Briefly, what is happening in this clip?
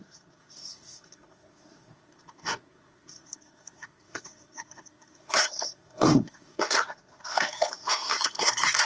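A sealed box of 2015-16 SPX hockey cards being opened.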